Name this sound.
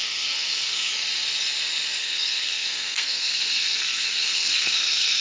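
toy motor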